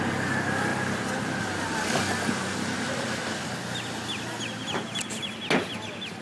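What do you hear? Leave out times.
Steady low hum of an idling vehicle engine under outdoor noise.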